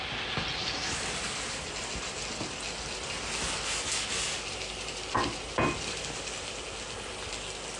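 Chicken wings frying in a pan, sizzling steadily in a thickening soy-and-honey sauce. Two sharp knocks come about five seconds in.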